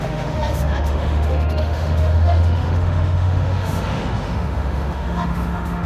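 Low engine rumble of a passing vehicle, swelling about half a second in and fading out by about four seconds.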